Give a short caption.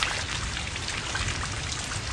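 Steady rain falling.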